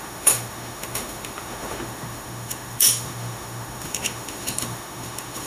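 Small metallic clicks and ticks as the steel levers of a five-lever lock are handled and slid off their post, with one sharp click about three seconds in.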